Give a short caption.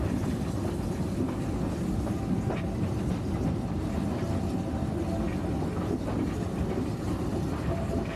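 Steam train running, heard from an open carriage behind the locomotive: a steady, loud rumble with occasional clacks from the wheels on the rails.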